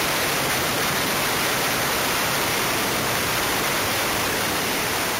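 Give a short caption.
Loud, steady rush of wind and propeller noise picked up by a camera riding on a radio-controlled model airplane in flight.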